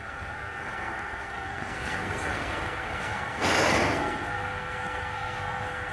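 A person lets out one sharp, breathy sigh about halfway through, over a faint steady hum of several held tones that slowly grows louder.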